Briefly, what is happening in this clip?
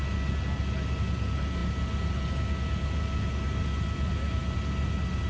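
Helicopter cabin noise in flight: a steady, loud low rumble from the rotor and engine with a constant high whine running through it.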